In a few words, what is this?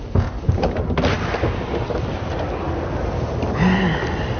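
footsteps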